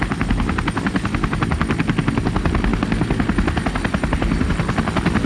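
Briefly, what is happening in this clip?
Small multirotor drone's propellers and motors buzzing steadily, a dense fast chopping with a thin constant high whine over it, swelling a little and easing again now and then.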